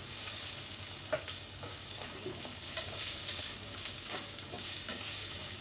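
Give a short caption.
Chopped onion, ginger and garlic sizzling in hot oil in a clay pot, stirred with a wooden spatula that makes frequent small scrapes and taps against the pot.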